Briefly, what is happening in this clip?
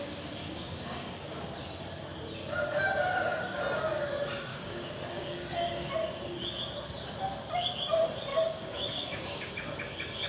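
Animal sounds.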